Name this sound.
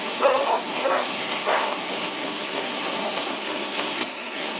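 dog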